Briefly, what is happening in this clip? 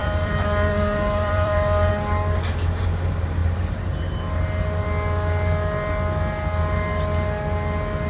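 Motorboat engines running at low speed as the boats pull away.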